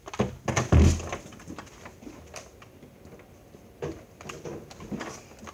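A few knocks and thumps as someone moves about on a concrete garage floor. The loudest, a dull thump, comes about a second in, and lighter knocks follow near the end.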